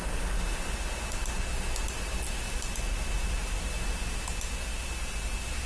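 A few faint, sharp computer mouse clicks, spread out, over a steady low hum with a thin high whine.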